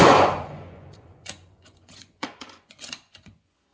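A single rifle shot from a Ruger M77 Gunsite Scout in 5.56 firing .223 Remington ammunition, a sharp report that dies away over about a second. A few faint clicks follow over the next couple of seconds.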